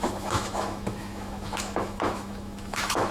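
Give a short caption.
Light handling noises of food preparation: about ten short knocks and scrapes as a sponge cake is set on a paper-lined metal baking tray and a metal ice cream scoop is worked in a tub of ice cream, over a faint steady hum.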